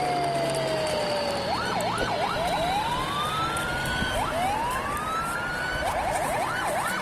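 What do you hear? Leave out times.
A siren sounding: a slow falling tone.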